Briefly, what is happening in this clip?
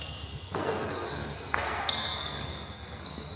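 Sports shoes thudding and squeaking on a wooden court floor during badminton shadow footwork.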